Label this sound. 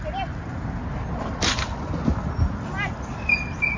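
agility teeter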